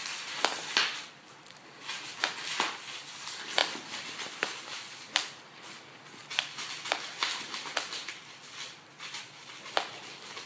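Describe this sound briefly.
A sheet of bubble wrap crinkling under a raccoon's handling, with many sharp pops at irregular intervals as the bubbles burst.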